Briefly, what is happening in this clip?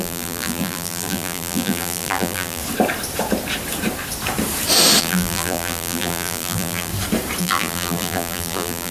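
Scattered soft rustles and crackles of straw bedding as a mare and her newborn foal shift over it.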